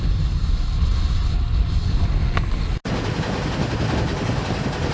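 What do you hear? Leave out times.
Wind buffeting the microphone of a camera on a moving dirt bike, a steady low rumble over the dirt bike engines.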